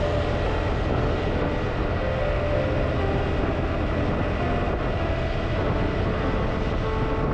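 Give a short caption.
Steady wind rumble and road noise from riding a motorbike along a highway, heavy in the low end and unbroken throughout.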